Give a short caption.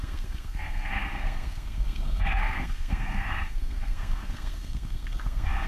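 Kayak paddle strokes.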